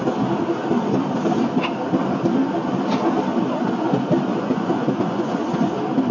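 Heavy forging-plant machinery running with a steady, dense noise, a few light clicks over it and a louder sharp knock near the end.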